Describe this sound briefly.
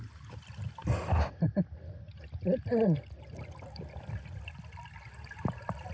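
Underwater river sound with the microphone submerged: a low rush of water broken by several bursts of gurgling bubbles, some with short falling tones.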